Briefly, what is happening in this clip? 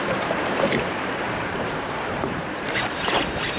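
Steady wind and lapping water around a small boat.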